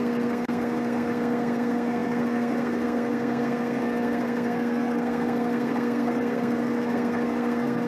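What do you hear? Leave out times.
Milling machine running a carbide-insert face mill at about 720 rpm, taking a face cut across a metal block: a steady machine hum with a constant pitched whine that does not change.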